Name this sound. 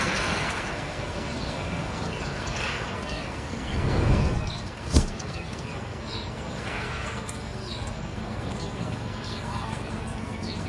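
birds, train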